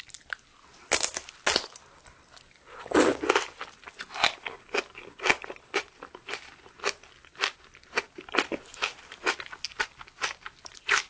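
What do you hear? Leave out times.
Close-up biting and chewing of a raw aloe vera leaf, skin and all: repeated crisp crunches in clusters.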